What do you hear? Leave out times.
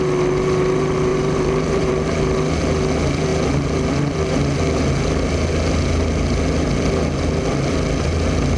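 Rolls-Royce Griffon V12 piston engine of the 1980 Miss Budweiser unlimited hydroplane running hard at speed, heard from on board with rushing water and wind.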